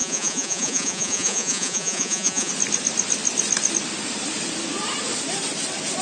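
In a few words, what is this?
insect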